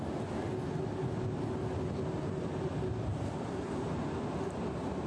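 Low-floor tram running, a steady loud rumble heard from inside the car, with a faint steady whine through the first half.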